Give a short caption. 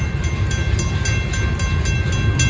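Freight cars of a manifest train rolling through a grade crossing: a steady low rumble of wheels on rail.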